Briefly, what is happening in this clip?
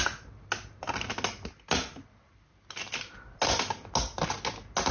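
A 3D-printed hexagonal nested fidget toy being prised off a glue-coated spring-steel printer build sheet. It gives a string of irregular sharp clicks and small snaps as the thin single-line walls pop free of the glue.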